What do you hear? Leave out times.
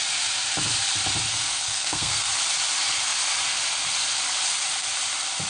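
Crushed onion hitting hot oil and cumin seeds in a nonstick wok, sizzling loudly at once and slowly dying down as it fries.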